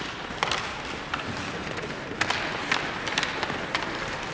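Ice hockey play: skate blades scraping across the ice as a steady hiss, with a string of sharp, irregular clacks of sticks and puck.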